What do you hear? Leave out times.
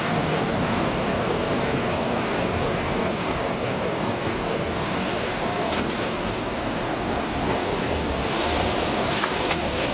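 InterCity 125 High Speed Train running along the line at speed, heard from on board: a steady rumble of wheels on rail mixed with rushing air.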